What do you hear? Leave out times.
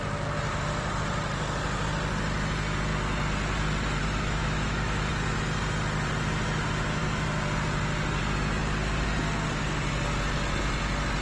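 Tractor engine running steadily with a low, even hum.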